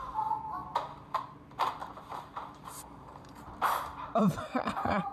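A man vocalising without clear words: a few held, stepped notes at first, then loud sweeping exclamations near the end. Clicks and knocks are scattered through it. It is heard as playback from a screen through a small speaker.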